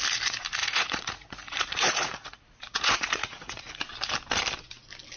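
Foil wrapper of a baseball card pack being torn open and crinkled by hand as the cards are pulled out. The crackling comes in quick runs and dies down near the end.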